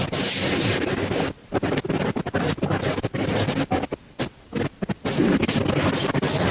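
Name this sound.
pencil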